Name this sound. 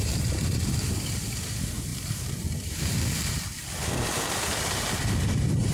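wind noise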